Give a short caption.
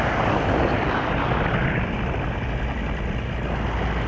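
Paramotor engine and propeller running steadily in flight, with wind rushing over the microphone.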